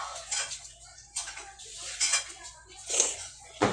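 A glass jar being handled: a few separate knocks and clinks of the glass. Faint voices are in the background.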